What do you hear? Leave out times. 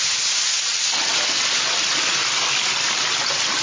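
Loud, steady sizzling: ground-beef balls being smashed onto a hot flat-top griddle for smash burgers.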